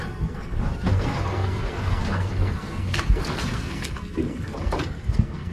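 Water trickling and splashing against a boat's hull at sea, with scattered small knocks.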